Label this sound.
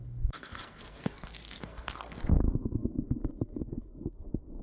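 underwater camera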